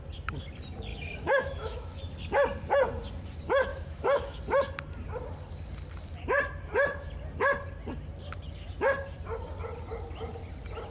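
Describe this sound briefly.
A dog barking in short, high-pitched runs of two to five barks.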